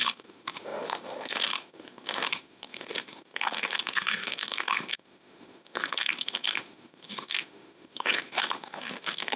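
Close-miked crunching and chewing of crunchy food bitten off a stick, in separate bursts of crisp crunches with short pauses between them.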